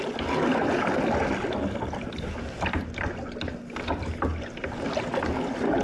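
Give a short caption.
Kayak paddling: paddle strokes splashing in the water, with occasional sharp knocks.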